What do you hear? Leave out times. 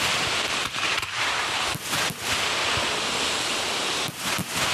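Aerial firework shells bursting one after another over a continuous crackling hiss from glittering stars.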